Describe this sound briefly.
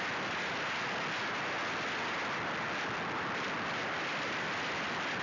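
Motorcycle at highway speed: steady, loud wind noise buffeting the microphone, mixed with road and engine noise, with no distinct engine note standing out.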